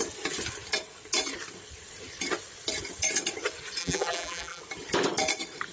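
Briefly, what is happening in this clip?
Raw mutton pieces being stirred with a ladle in hot oil in a metal pressure cooker: the meat sizzles as it starts to fry, and the ladle scrapes and knocks against the pot many times at an irregular pace.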